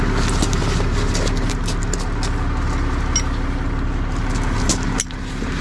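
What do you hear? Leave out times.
Tow truck engine idling steadily, with frequent metallic clinks and clanks of tow chains and hooks being handled as a car is hooked up for towing.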